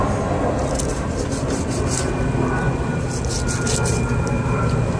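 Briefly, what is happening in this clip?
Fillet knife sawing along the backbone of a whole striped bass with the scales still on, giving repeated crisp crackling and scraping clicks as the blade cuts through scales and rib bones, over a steady low rumble.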